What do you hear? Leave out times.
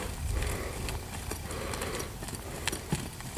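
American Quarter Horse mare's hooves beating in a steady rhythm as she jogs on soft arena dirt, muffled, with faint tack creaks.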